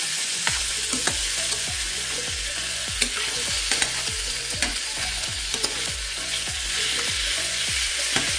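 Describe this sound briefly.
Parboiled chicken drumsticks sizzling in a frying pan with sautéed garlic, onion and ginger, a metal spoon clicking and scraping against the pan as they are turned.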